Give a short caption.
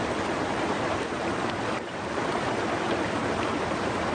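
Rocky stream running and splashing over a small cascade, a steady rush of water.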